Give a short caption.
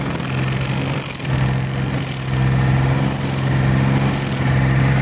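Large stump grinder running steadily under load, its engine humming while the cutting wheel grinds into a tree stump and throws out wood chips.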